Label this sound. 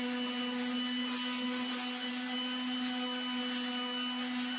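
electric sander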